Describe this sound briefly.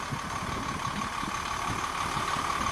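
1998 Blue Bird TC2000 rear-engine school bus's diesel engine idling steadily, with irregular low thumps over it.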